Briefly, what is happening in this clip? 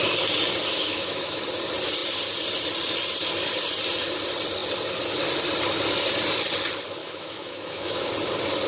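Sirloin steaks sizzling as they sear in a hot frying pan, a steady hiss that swells and dips as they are moved.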